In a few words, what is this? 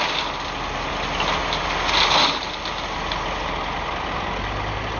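wheel loader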